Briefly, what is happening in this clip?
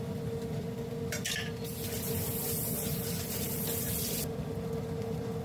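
Steady kitchen fan hum with a constant mid-pitched tone while fried rice is stir-fried in a wok on an induction cooktop.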